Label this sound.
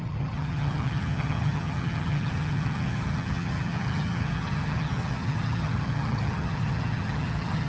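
traffic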